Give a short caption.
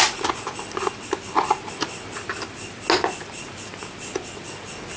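Irregular light plastic clicks and taps as a small flat-blade screwdriver pries at the latches of an HP 1000 laptop's stiff keyboard and fingers press on the keys.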